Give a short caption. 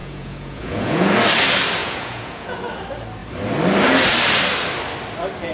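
BMW 640i's turbocharged N55 straight-six idling.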